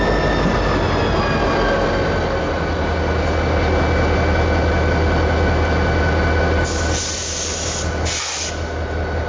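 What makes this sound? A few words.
diesel locomotive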